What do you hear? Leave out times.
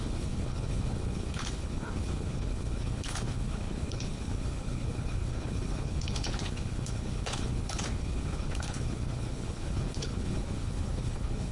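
Typing on a computer keyboard in short bursts of quick keystrokes, with scattered single clicks in between, over a steady low hum.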